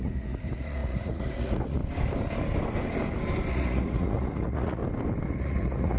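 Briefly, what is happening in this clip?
Several go-karts' small engines buzzing as the pack passes close by, with wind buffeting the microphone.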